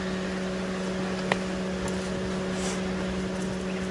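A steady machine hum under a light hiss, with one faint click about one and a half seconds in.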